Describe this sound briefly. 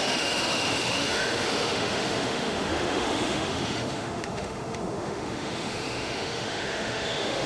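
Traxxas E-Maxx electric RC monster truck driving on asphalt.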